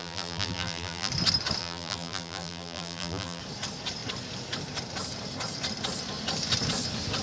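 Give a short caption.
LMS Ivatt Class 2MT 2-6-0 steam locomotive No 46521 and its coaches approaching and running past close by, growing steadily louder. Wheels clicking over the rail joints as the coaches roll past.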